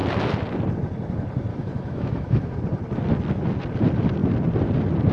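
Royal Enfield motorcycle's single-cylinder engine running under way, a steady low rumble, with wind buffeting the microphone in gusts, heaviest in the first half second.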